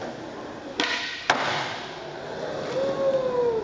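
Skateboard popped off a concrete floor and landing about half a second later, two sharp clacks, then its wheels rolling on the concrete.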